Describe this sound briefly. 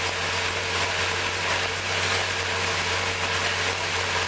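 434 ci small-block Chevrolet V8 racing engine idling steadily on an engine dyno, with no revving.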